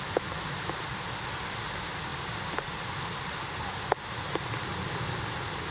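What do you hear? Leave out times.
Steady rain falling on a lake.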